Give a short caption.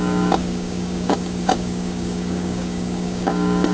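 Symphonic 962 record player's tube amplifier humming steadily through its speaker, a hum that does not change with volume and that the repairman puts down to the power supply.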